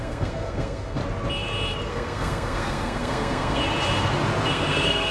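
A car approaching with its engine and road noise growing louder, sounding its horn three times: two short blasts and then a longer one near the end.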